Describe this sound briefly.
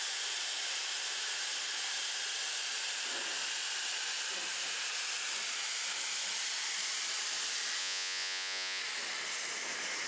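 Steady, loud hiss of steam escaping from a standing steam locomotive.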